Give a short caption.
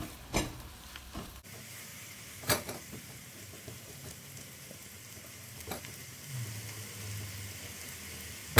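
Chopped onion sizzling in ghee in a wok as it softens, stirred with a silicone spatula.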